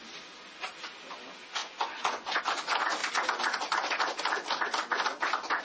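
People applauding: a dense, irregular run of claps that starts about one and a half seconds in and keeps going.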